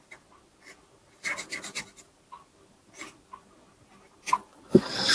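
A felt-tip pen scratching across paper in short strokes, drawing a small diagram and letter, faint, with a louder rush of hiss near the end.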